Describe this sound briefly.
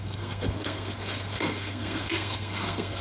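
A cardboard box and paper being handled, rustling and crinkling, with scattered light knocks and clicks.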